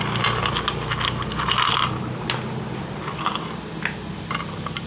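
Light clicks and taps of cinnamon sticks being picked off a ceramic plate and dropped into a wok of coconut milk, with a quick cluster about two seconds in and a few single ticks after.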